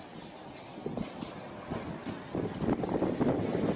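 Sandstorm wind buffeting a phone microphone: an uneven, gusty rumble that grows louder about two and a half seconds in.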